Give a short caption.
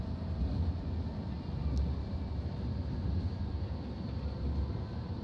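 Alstom Citadis Spirit light rail train running between stations: a steady low rumble of wheels on rail, with a faint steady whine above it.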